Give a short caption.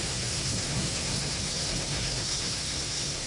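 Gleaner L2 combine running steadily with its unloading auger turning, emptying a small load of soybeans from the grain tank into a grain trailer, heard from the cab. A steady, even mechanical noise that holds level throughout.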